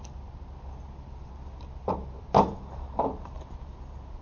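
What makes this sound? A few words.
handling noise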